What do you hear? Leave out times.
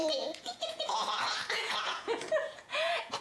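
Toddler laughing, a run of high-pitched giggles and belly laughs in short bursts.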